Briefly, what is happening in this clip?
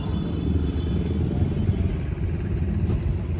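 Steady low rumble of motor vehicles, with a few faint clicks.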